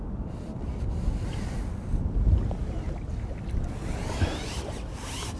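Wind buffeting the microphone, a steady low rumble, with light rustling and small clicks in the second half.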